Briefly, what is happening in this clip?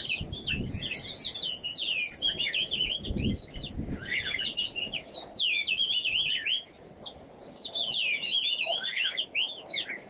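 A dense chorus of small birds chirping, many short calls overlapping without a break, with a few low rumbles underneath.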